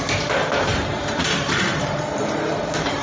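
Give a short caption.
Automatic wire bucket-handle forming machine running: a steady hum with a faint steady tone under irregular sharp clacks and knocks as the steel wire is fed through the rollers and bent by the forming tooling.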